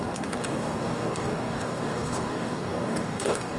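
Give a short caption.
Small sharp clicks and taps of hand tools and small plastic and metal parts as a laptop is taken apart, a few scattered early on.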